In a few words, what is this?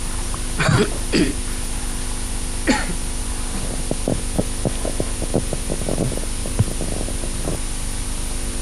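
cough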